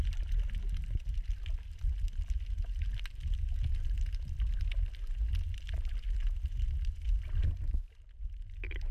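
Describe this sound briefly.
Underwater sound of water moving around a submerged camera.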